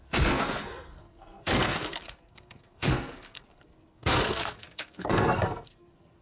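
A mobile phone being smashed on a table: five heavy crashing blows with breaking glass, the last two longer and crunching.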